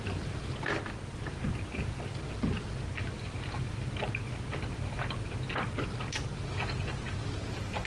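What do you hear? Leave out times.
Close-miked chewing and biting of breaded fried food, with irregular sharp clicks and crunches of mouth and food over a steady low hum.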